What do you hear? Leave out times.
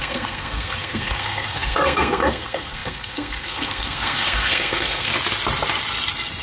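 A whole pompano frying in hot oil in a lidded skillet: a steady sizzle, broken by a few sharp metal clinks from the pan lid and tongs.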